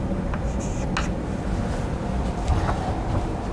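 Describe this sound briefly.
Chalk writing on a chalkboard, quiet scratching with a few sharp taps of the chalk as numbers are marked.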